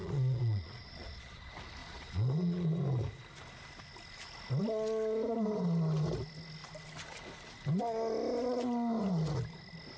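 Young male lion roaring, four calls that rise and fall in pitch, each longer than the last, building into full roars. It is a contact roar, calling for a lost companion. A steady high-pitched tone runs underneath.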